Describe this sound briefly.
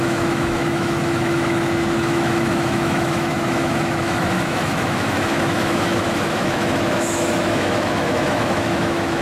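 Claas Lexion 580 combine harvester running steadily under load while cutting wheat, a constant machine drone.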